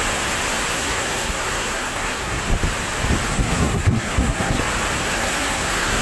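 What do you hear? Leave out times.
Typhoon-force wind and heavy rain: a steady rushing hiss.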